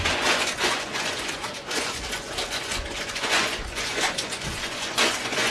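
Plastic mailer bag rustling and crinkling as it is handled and opened and a plastic-wrapped garment is pulled out, with one sharper crackle near the end.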